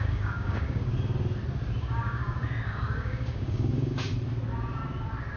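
Motorbike traffic running steadily close by, a low engine rumble, with a single sharp click about four seconds in.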